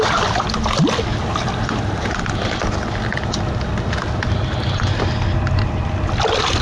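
A hooked snook splashing at the surface beside shoreline rocks, with water sloshing against the rocks and scattered sharp clicks throughout.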